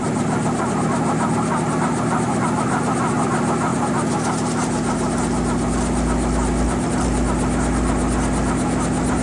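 Robinson R44 helicopter running on the ground: a steady engine and rotor hum, with a deep low rumble joining it about halfway through.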